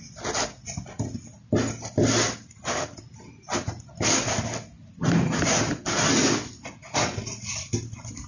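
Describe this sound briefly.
Fingers pressing and rubbing shortcrust pastry into a metal cake tin, a string of irregular short scuffs, with hands brushing against the tin's sides and rim.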